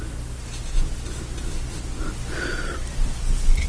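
A watercolor brush working paint into cold-press cotton paper, making a faint, soft scratching, with a low steady hum underneath.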